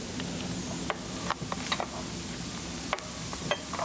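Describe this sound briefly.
Hands and gloves working a spin-on oil filter tight inside an aircraft engine compartment: scattered light clicks and rubbing at an irregular pace, over a steady low background hum.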